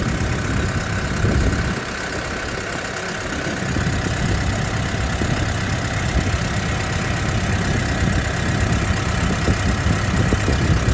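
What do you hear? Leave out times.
Diesel engine of a JLG 1255 telehandler idling steadily.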